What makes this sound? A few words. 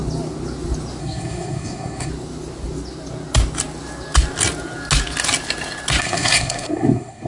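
knocking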